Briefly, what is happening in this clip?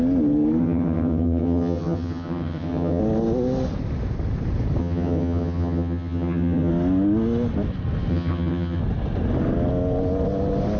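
Dirt bike engine revving up and dropping back again and again as it accelerates and shifts through the gears.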